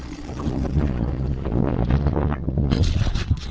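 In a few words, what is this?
wind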